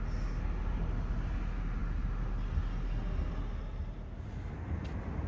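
Steady low rumble of a vehicle engine and traffic noise, heard from a car stopped at an intersection.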